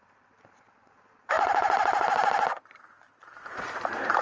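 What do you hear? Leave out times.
An electric airsoft rifle firing two full-auto bursts of rapid, even shots.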